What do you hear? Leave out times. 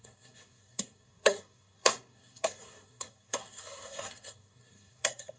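Plastic spatula knocking and scraping against the inner pot of a Redmond multicooker.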